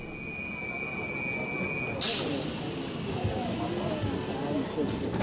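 Metro train at a station platform: a steady high warning tone for about two seconds, then a sudden loud hiss as the doors work. Faint voices follow, and a second loud burst comes near the end.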